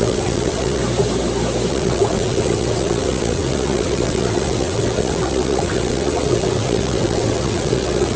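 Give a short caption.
Steady low mechanical hum with a soft hiss, from aquarium equipment running.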